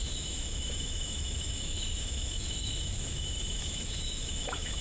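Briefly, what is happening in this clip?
Steady high-pitched drone of forest insects beside a lake.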